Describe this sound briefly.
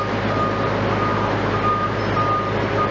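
Heavy diesel machinery runs steadily.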